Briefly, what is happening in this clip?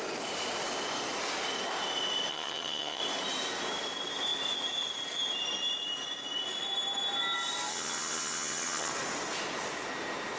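New York City Subway 7 train on the IRT Flushing Line running in the station.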